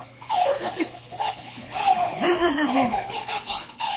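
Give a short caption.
A baby laughing in about four bursts.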